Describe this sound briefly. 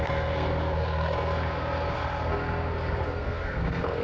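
Engine and propeller of a quarter-scale model Spitfire in flight overhead, a steady drone that holds its pitch and fades slowly.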